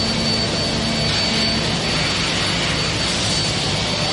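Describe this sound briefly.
Hydraulic press line and its chain-driven roller conveyor running: a steady, loud machine din with a low hum.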